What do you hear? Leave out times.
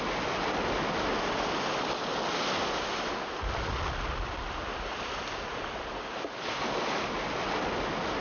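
Ocean surf: waves breaking and washing in as a steady rush.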